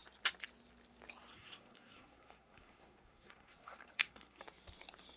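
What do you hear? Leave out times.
Close-miked mouth sounds of eating chicken adobo by hand: chewing, wet lip smacks and occasional crunches, mixed with fingertips picking scraps off a tray. They come as scattered sharp clicks and short crackles.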